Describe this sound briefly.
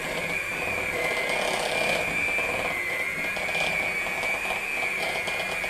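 Electric hand mixer running steadily with a high whine as its beaters whip frosting in a bowl.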